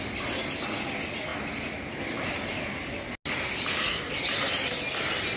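Outdoor ambience: a steady background hiss with faint bird chirps, broken by a momentary dropout about three seconds in.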